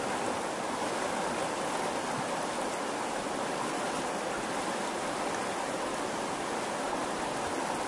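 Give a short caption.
The Botan River rushing steadily past the bank over rocks and small rapids, a constant, even wash of flowing water.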